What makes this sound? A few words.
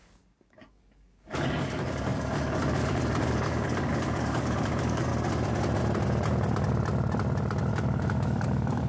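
motorcycle engine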